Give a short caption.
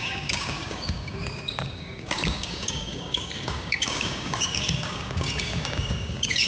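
Badminton doubles rally.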